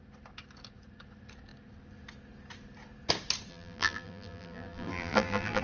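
Scattered light metallic clicks and clinks of a socket wrench and a bolt being worked loose by hand on a car's starter mount, with a few sharper clanks about three seconds in and more handling noise near the end.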